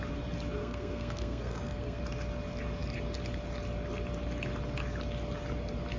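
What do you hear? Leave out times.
Two cats eating wet cat food from one bowl: a dense run of small, quick, wet chewing and smacking clicks, over a faint steady hum.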